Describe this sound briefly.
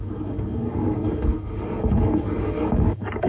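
Restored pipe vice being handled on a bench: a sharp metal click.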